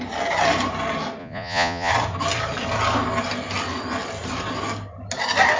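A metal spoon stirring hot milk with cornflour just added in an aluminium pot, scraping against the bottom and sides in irregular strokes.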